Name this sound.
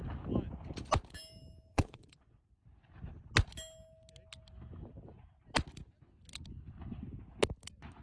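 revolver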